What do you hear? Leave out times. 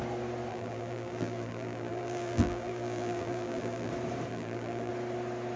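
A steady background hum with several fixed pitches.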